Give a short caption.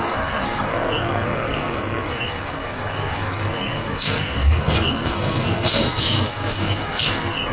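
A cricket trilling in long runs of rapid pulses, broken by short pauses.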